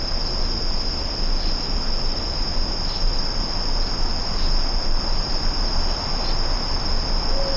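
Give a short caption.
Night crickets chirring steadily at a high pitch over a low background rumble.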